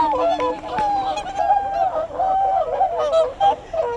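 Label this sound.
swan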